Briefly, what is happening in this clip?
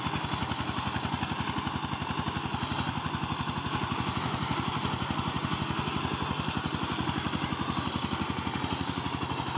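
Two-wheel power tiller's single-cylinder diesel engine running steadily under load with a rapid, even firing beat as it tills a wet rice paddy.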